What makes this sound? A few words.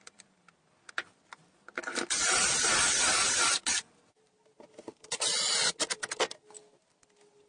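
cordless drill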